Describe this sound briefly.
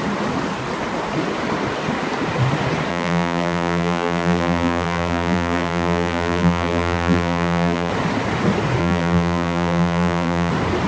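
Small creek running over a shallow rocky riffle: a steady rush of water.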